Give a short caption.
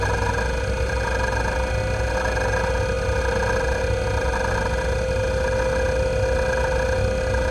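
IBM WDA-L42 40 MB single-platter hard drive (1992) seeking nonstop under the hdmotion test: fast head-seek clicking and chatter over the steady whine of the spinning platter.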